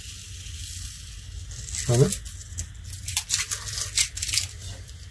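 Masking tape being peeled off watercolor paper, a crackly tearing that comes as a quick run of crackles in the second half.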